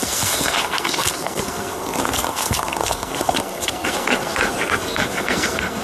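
Dog panting, with irregular rustling and small snaps of ferns and forest-floor litter.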